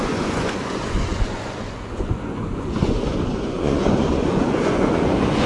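Small ocean waves breaking gently and washing up the sand, with wind rumbling on the microphone. The surf swells louder over the last couple of seconds.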